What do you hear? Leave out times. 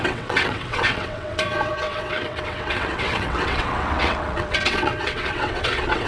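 Metal spatula scraping and stirring chopped onions frying in ghee in a steel pan.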